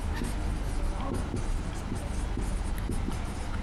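Marker pen writing on a whiteboard: a faint, irregular run of short strokes.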